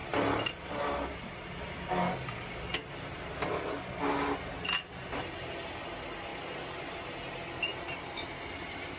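Short cut steel tube pieces clattering and clinking against a steel machine table as they are gathered by hand, with a few sharp metallic clinks, mostly in the first five seconds. A steady machinery hum runs behind.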